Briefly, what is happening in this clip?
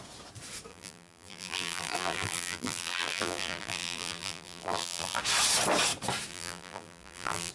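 Sheets of patterned scrapbook paper sliding and rustling against each other and the wooden tabletop as they are handled, in several separate swishes.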